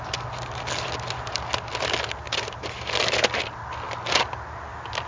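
A brown paper envelope being opened by hand: irregular crinkling and tearing of stiff paper, with a few sharper rustles about two, three and four seconds in.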